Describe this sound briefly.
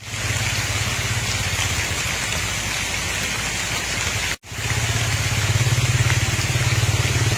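Steady hiss of rain falling on orchard foliage, with a low steady rumble underneath.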